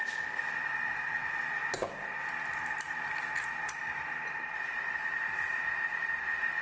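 Thermomix TM6 running steadily at speed 2 while heating to 70 °C: a constant tone over an even hiss. A sharp click about one and a half seconds in, then a few lighter clicks.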